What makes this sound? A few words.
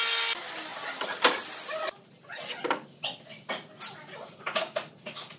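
wooden boards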